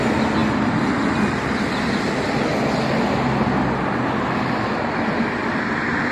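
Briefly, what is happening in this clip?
Heavy diesel machinery running.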